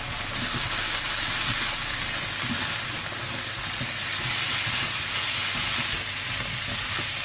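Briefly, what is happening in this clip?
Spiced potato and pea samosa filling sizzling as it fries in hot oil in a pan, stirred with a spoon that scrapes and taps now and then.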